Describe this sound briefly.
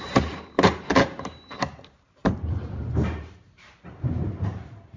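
Cordless impact driver driving wood screws into a plywood sled in short bursts of rattling clicks, with pauses between.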